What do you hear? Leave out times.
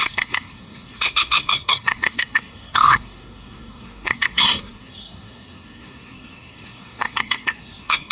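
Common moorhen calling.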